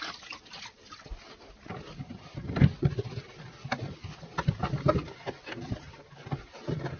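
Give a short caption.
Damp cloth rubbing and scrubbing across a sheet-metal panel in irregular strokes, with a few short sharp knocks of hand or cloth against the metal.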